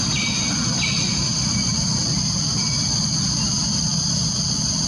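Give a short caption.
Forest insects droning in a steady, even high-pitched hum over a low rumble.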